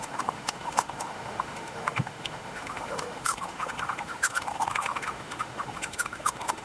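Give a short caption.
Close-miked ASMR eating of Bengali sweets such as boondi and jalebi, played back at high speed: a rapid, unbroken run of wet chewing smacks and clicks.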